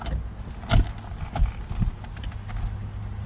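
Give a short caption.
Scattered plastic clicks, knocks and scrapes of hands prying the horn pad off a car's steering wheel, with a few sharper snaps.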